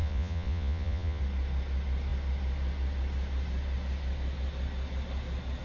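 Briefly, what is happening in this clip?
Steady low rumble with a faint haze of room noise above it.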